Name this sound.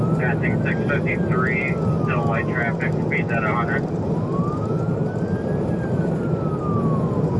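police siren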